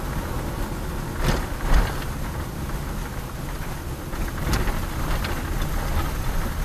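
Car driving: a steady low rumble of engine and tyres, with a thump about two seconds in and a few light clicks later.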